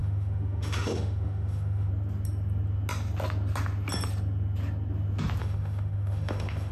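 Hard plastic lunchbox knocking and scraping against an insulated lunch bag as it is pushed in and adjusted: a handful of short taps and clicks, the loudest about four seconds in, over a steady low hum.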